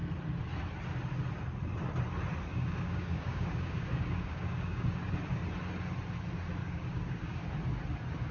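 Vehicle engine running steadily with a low hum, heard from inside the cab, under a constant hiss of heavy rain on the windshield and roof.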